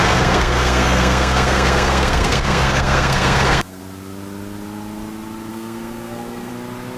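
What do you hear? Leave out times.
Ford Model A coupe hot rod's engine running under way, loud from inside the cab.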